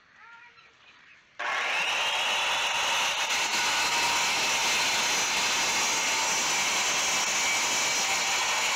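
Corded circular saw starting up about one and a half seconds in, its motor whine rising to full speed, then cutting steadily along a wooden board. Very loud.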